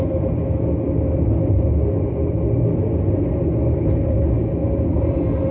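Tram in motion, heard from inside the car: a steady low running rumble with a whine from the drive that rises in pitch near the end.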